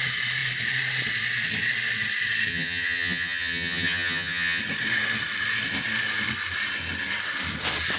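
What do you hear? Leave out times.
Clockwork of a Lilliput tin wind-up robot.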